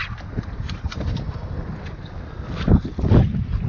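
Wind buffeting the microphone on an open boat, with scattered light clicks and two louder thumps about three seconds in.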